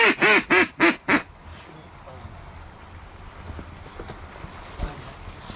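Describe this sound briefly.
Mallard quacking in the hen's descending pattern.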